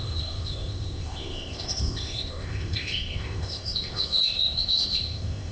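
Young domestic canary giving faint, scattered chirps, with a brief louder run of quick twittering notes about three and a half to four and a half seconds in, over a low steady background hum.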